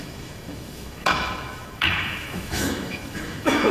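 Snooker break-off: a sharp click of the cue tip striking the cue ball, then under a second later a clack as the cue ball hits the pack of reds. A further knock of balls follows near the end.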